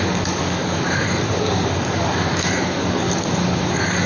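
Light handling of a plastic pry tool on a laptop keyboard's taped ribbon cable: two small sharp clicks, about half a second in and about two and a half seconds in, the second louder, over a low steady hum.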